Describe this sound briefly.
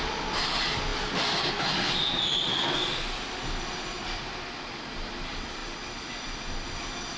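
Moscow Metro train heard from inside the car while running through the tunnel: a steady rumble of wheels on rail with a faint motor whine and some wheel squeal.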